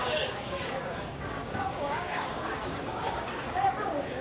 Minxiang St., Zhonghe Dist., New Taipei City - Traditional Market
In the Market, Traffic Sound, Zoom H4n